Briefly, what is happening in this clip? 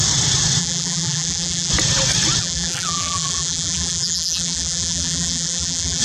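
Outdoor ambience: a steady high insect drone, with three low rumbles that swell and fade like passing traffic, and a few short high chirps.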